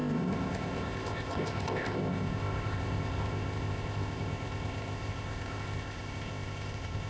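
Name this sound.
car horn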